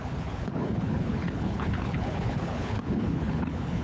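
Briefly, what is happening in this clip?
Fireworks display: aerial shells bursting with repeated bangs over a steady background rush.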